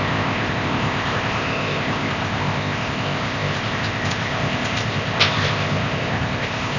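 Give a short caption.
John Deere 1470E forestry harvester's diesel engine running at a steady pitch while the crane works.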